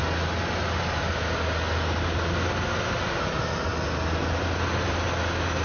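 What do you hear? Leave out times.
Caterpillar D6R XL bulldozer at work: its diesel engine running steadily under load, with a thin high whine above the engine.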